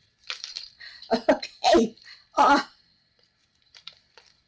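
A woman's voice: a cough-like vocal sound and a short 'okay', after a brief rustle of handling. A few faint light ticks follow near the end.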